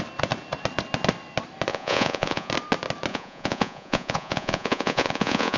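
Fireworks display: a dense, rapid crackle of many sharp bangs and pops from bursting shells and crackling stars. Near the end, a few rising-and-falling whistles sound over the crackle.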